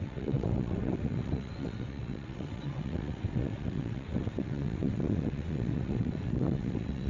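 Low, uneven outdoor rumble with irregular surges and no clear tone.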